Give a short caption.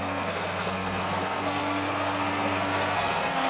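Wheel loader's diesel engine running under load.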